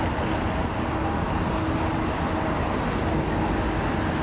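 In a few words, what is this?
diesel locomotive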